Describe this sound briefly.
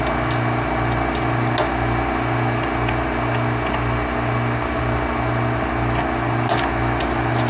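Scattered sharp clicks and ticks of a metal blade tip scraping at the power-line traces on an LCD panel's control board, cutting them.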